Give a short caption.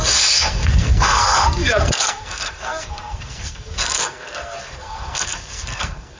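Indistinct voices mixed with scattered clicks and knocks.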